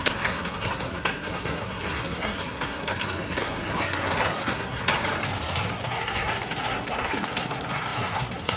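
Metal shopping cart rolling over a hard store floor, its wheels rumbling and its wire basket rattling with many small clicks.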